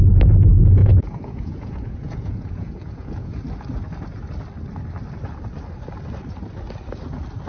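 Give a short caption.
A car driving on a dirt road: a loud low rumble of the tyres.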